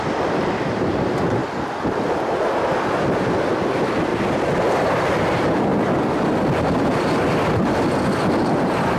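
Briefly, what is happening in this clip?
Boeing 737 MAX jetliner's CFM LEAP-1B engines passing low overhead on final approach with gear down.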